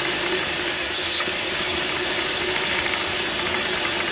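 Honda 125 twin's aluminium cylinder head being slid back and forth on oiled 800-grit abrasive paper over a marble slab: a steady scraping hiss as the gasket face is lapped flat, with a brief louder rasp about a second in.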